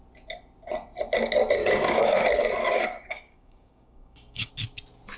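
Hand-cranked piston ring filer grinding the end of a piston ring for about two seconds with a loud, rough rasp, opening up the ring's end gap. Light clicks come before and after as the ring is set against the wheel and lifted away.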